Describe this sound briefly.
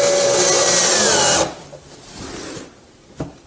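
Cordless drill-driver driving a screw through a metal stabiliser rail into the top of a chipboard cabinet side.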